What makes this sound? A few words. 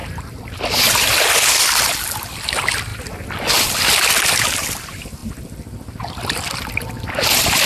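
water splashing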